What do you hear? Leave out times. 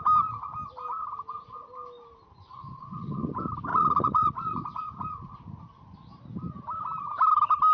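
Zebra dove (perkutut) cooing: repeated phrases of rapid, rolling coo notes, one after another with short pauses between.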